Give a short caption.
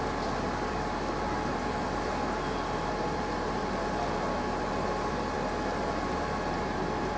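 Fire engines' engines idling in a steady, unbroken drone, with a few held tones running through it.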